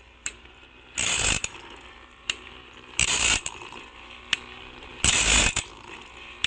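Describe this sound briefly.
Automatic bandsaw blade sharpener working through the blade tooth by tooth.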